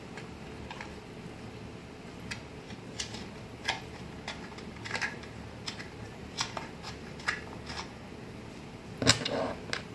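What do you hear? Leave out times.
Scattered light clicks and taps of a plastic OtterBox phone-holster belt clip being handled while a small part is worked into its hinge.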